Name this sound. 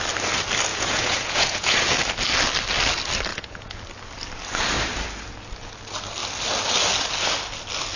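plastic bag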